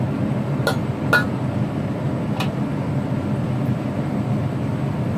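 Metal wok spatula clinking against an iron wok three times in the first few seconds, the second strike the loudest, as squid and napa cabbage are stir-fried, over a steady low rumble.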